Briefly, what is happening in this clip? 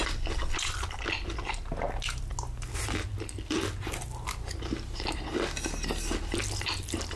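Close-miked chewing of battered, deep-fried sweet and sour pork (tangsuyuk), with many irregular crunches and wet mouth sounds.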